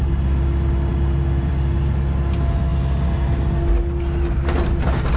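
Excavator engine running steadily with a constant hydraulic whine, heard from inside the cab. About four and a half seconds in, a short gritty rush as soil tips out of the bucket into the trench.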